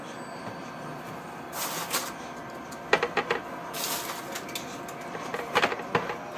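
Baked pretzel rolls being moved off a baking tray onto a wire cooling rack with a silicone spatula and an oven mitt: short rustles, with small clusters of light clicks and clacks against the metal about two and a half seconds in and again near the end.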